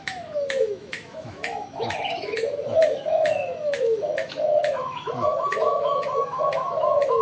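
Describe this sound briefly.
Spotted dove cooing over and over in repeated falling coos, a tame decoy bird calling freely.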